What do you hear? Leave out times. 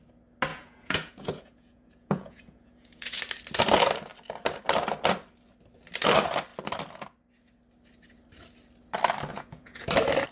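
Things being handled by hand.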